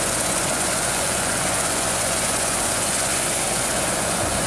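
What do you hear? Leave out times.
A twin-engine medical helicopter's turbines running steadily with the main rotor turning, giving a constant high whine over a steady rush.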